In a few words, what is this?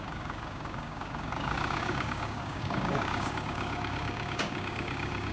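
tractor engine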